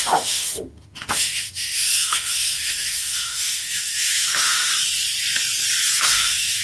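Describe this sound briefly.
Hands rubbing over the back of a sheet of paper laid on a gel printing plate, burnishing it to pull a print: a steady dry hiss.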